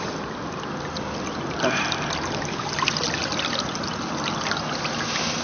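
Water splashing and rippling as a hooked fish is reeled in across the surface of the river, with one short knock about one and a half seconds in.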